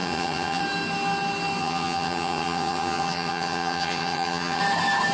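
High-speed CNC router spindle running with a steady whine while its pointed bit cuts into a thick 20 mm cast acrylic sheet.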